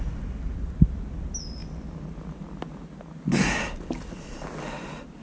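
Hooked zander splashing at the lake surface beside the angler and lifted out of the water by hand, with one short splash about three and a half seconds in, over a low rumble of handling noise.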